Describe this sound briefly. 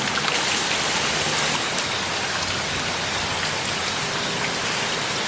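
Steady rain falling onto standing floodwater, a dense hiss of drops splashing on the water's surface, with one brief low thump late on.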